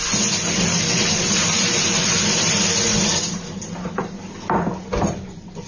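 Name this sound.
water tap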